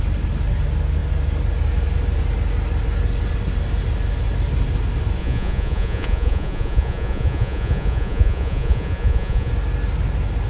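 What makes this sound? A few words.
diesel locomotive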